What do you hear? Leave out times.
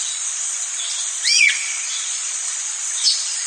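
Nature-sound background: a steady high chirring of insects.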